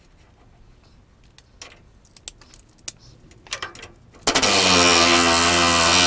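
A few light metal clinks of hand tools, then a handheld power tool runs steadily at one pitch for about three seconds, starting about two-thirds of the way in.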